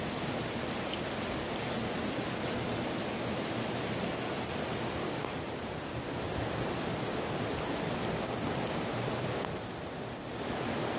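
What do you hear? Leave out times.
Heavy downpour: a steady hiss of rain falling and water pouring down from an overhead steel gantry.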